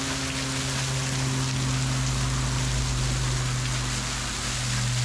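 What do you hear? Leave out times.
Waterfall rushing in a steady, even roar of water.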